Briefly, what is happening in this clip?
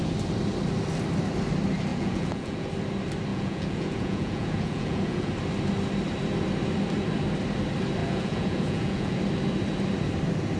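Steady cabin noise inside an Airbus A320-232 taxiing: a constant low hum from its IAE V2500 engines at low power and the cabin air system, with a faint high steady tone above it.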